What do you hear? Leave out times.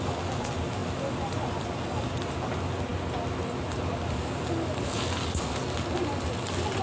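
Oil sizzling in a non-stick frying pan as thin vegetable strips are stir-fried with a spatula, which taps and scrapes on the pan.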